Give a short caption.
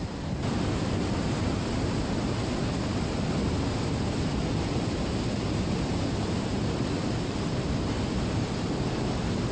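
The Weissbach mountain stream rushing and cascading over rocks in a narrow limestone gorge, a steady sound of running water.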